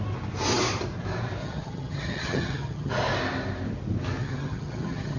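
A woman breathing hard while doing squats: two sharp exhalations about two and a half seconds apart, the first the louder, over a faint steady low hum.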